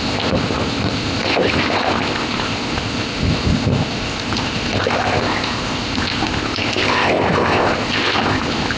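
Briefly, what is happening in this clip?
Kayak paddle strokes in calm river water.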